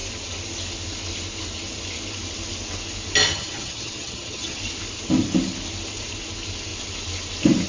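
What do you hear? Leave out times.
Minced garlic sizzling steadily in hot oil in a pan, frying until fragrant, with scattered clinks and a few knocks of a utensil against the pan.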